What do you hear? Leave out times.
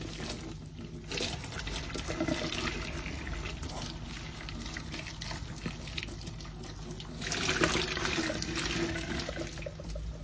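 A metal ring-pull can being opened by hand, heard as a few sharp clicks and knocks.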